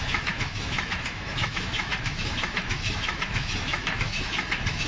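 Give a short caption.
Automatic surgical face mask production line running: a steady low machine rumble with a fast, continuous clatter of small clicks from its moving parts.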